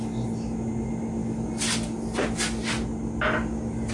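A few light knocks and clicks of a small cup and glass being handled and set down on a kitchen counter, the sharpest about halfway through, over a steady low hum.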